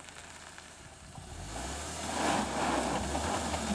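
Suzuki Grand Vitara SUV's engine running at low revs, growing louder from about one and a half seconds in as a rough rushing noise builds over it while the car works over rutted dirt.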